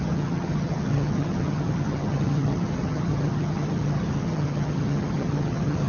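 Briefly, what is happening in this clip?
Steady pink noise: an even, unbroken rushing hiss, heaviest in the deep end and thinning toward the treble, played as a sleep sound for babies.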